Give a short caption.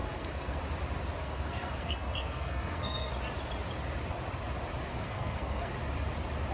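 Steady rush of flowing creek water.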